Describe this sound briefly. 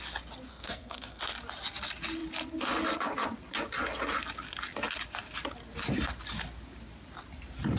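Folded paper of a modular origami flower rustling and crinkling as hands press and adjust its petals.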